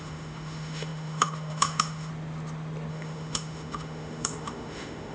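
About six light, sharp clicks and taps as the oil filter housing cap and its O-ring are handled and worked with a small tool, over a faint steady low hum.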